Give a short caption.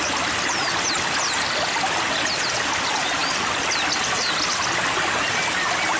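Steady rush of flowing stream water, with scattered high, thin chirps and a few short trills from small songbirds.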